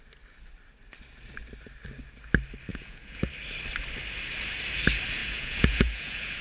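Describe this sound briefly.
Skis sliding and hissing over snow on a downhill run.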